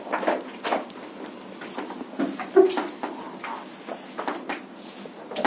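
Chalk tapping and scraping on a blackboard as lines are drawn: a scattering of short, irregular taps and strokes.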